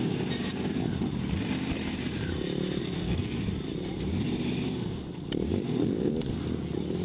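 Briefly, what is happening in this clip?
Lifted Chevy 4x4 truck on big mud tyres, its engine revving up and down repeatedly as it spins through dirt and mud.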